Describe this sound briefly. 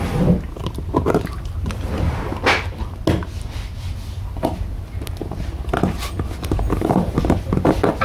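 A Patterdale terrier gnawing and pawing at a plastic peanut butter jar: irregular clicks, scrapes and knocks of teeth and claws on the plastic, a few of them sharp and loud.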